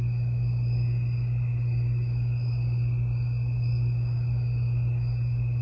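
52-inch Harbor Breeze Lakeside II ceiling fan running steadily at low speed, the only speed it manages with its bad capacitor. A steady low motor hum with a faint high whine that wavers slightly.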